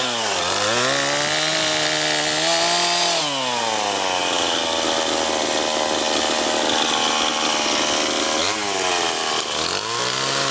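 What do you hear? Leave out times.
Gasoline chainsaw idling.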